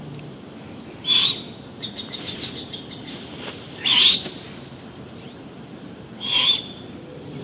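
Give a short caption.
Great horned owls screeching.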